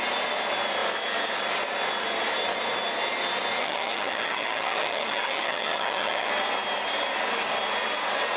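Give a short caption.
Electric rotary polisher with a foam pad running steadily against car paint, a high motor whine that wavers slightly in pitch as the pad is worked over the panel. This is the cut-and-polish stage of a scratch repair, bringing the touched-up area to a fine finish.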